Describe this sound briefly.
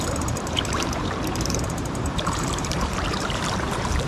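Steady rush of a swollen, fast-flowing river, with scattered faint clicks over it.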